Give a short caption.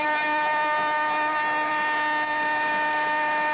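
A loud, steady horn-like tone, held without a break over a background of noise.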